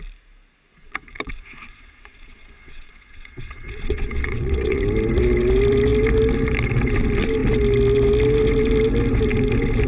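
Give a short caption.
Xiaomi M365 Pro electric scooter riding.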